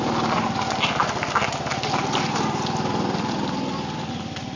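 Motorcycle engine of a sidecar tricycle running with a fast, even pulse as the tricycle pulls away.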